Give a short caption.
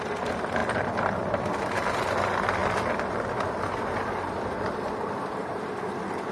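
5-inch gauge miniature train running on its track, heard from aboard the riding car.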